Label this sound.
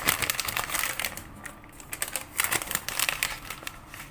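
plastic bag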